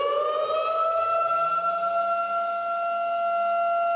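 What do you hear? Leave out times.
Civil defense disaster-warning siren sounding one long wail.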